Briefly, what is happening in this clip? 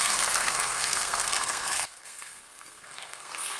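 Wet garlic, ginger and onion paste sizzling as it hits hot mustard oil in a kadai.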